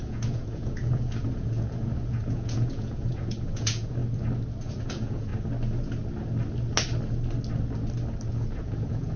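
Wood fire crackling: irregular sharp pops and snaps over a steady low rumble, with two louder pops about three and a half and six and a half seconds in.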